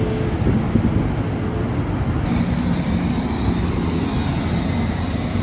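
A car driving past slowly, its low engine hum and tyre noise over steady street traffic noise; the engine hum comes in about two and a half seconds in.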